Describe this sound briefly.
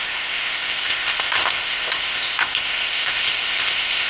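Birch firewood being split and handled.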